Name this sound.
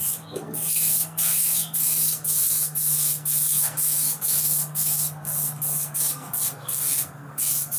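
spray can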